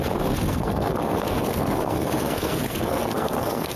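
Fish thrashing and splashing in a mesh keepnet held at the water's surface, a loud continuous churning of water.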